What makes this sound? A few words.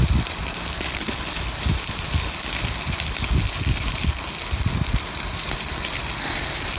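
grill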